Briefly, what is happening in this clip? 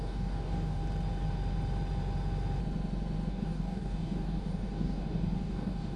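Helicopter cabin noise: a steady low drone from the rotor and engine.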